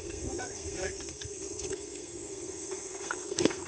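Steady wind and rolling noise from a bicycle ridden along a concrete path, heard from a handlebar-mounted camera, with one sharp knock near the end.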